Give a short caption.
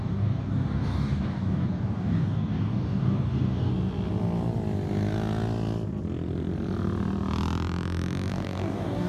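Vintage dirt-track racing motorcycles running laps of a dirt oval, several engines at once.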